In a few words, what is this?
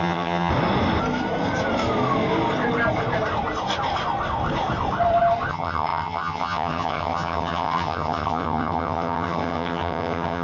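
police siren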